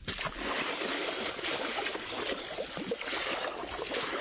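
Large hooked fish thrashing in shallow, muddy water, splashing hard and continuously; the splashing starts suddenly just after the start.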